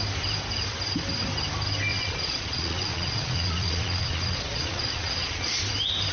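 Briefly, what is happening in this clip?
Field insects trilling steadily at a high pitch, over a low steady hum, with short bird chirps breaking in a few times.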